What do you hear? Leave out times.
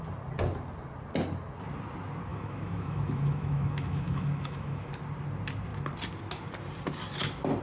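Paper sleeves being peeled and torn off yogurt pots with a crinkling rustle. Several sharp knocks come as the pots are handled and set down on a wooden table.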